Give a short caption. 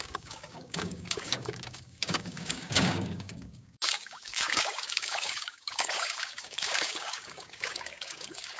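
Water pouring, dripping and splashing, with scattered knocks and handling noises over a steady low hum.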